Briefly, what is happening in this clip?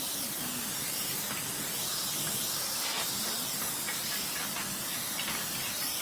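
Air-hose paint spray gun hissing steadily as it sprays, with a few short clicks along the way.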